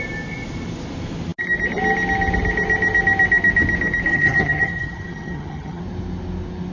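Elizabeth line door-closing warning: a rapidly pulsing, trilling high beep that starts a little under one and a half seconds in and lasts about three seconds, over the steady hum of the train and station.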